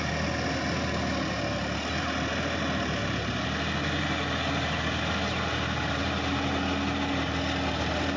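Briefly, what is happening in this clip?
Sonalika DI-50 RX tractor's diesel engine running steadily under load, driving a rear-mounted rotary tiller through wet paddy-field mud.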